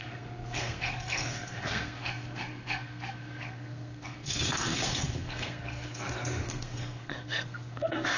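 Small dogs at rough play, giving short scattered vocal noises, with one loud sharp outburst about four and a half seconds in.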